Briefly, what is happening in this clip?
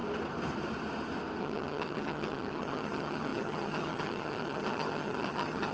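Railway motorcar's engine running and its steel wheels rolling on the rails as it gets under way, growing steadily louder as it picks up speed.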